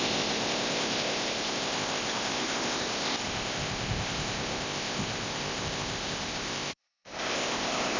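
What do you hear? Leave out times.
Waterfall dropping from a height onto rock and a shallow pool, a steady rushing hiss heard from close to its foot.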